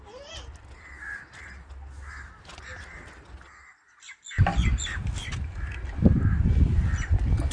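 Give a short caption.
Birds calling and chirping outdoors.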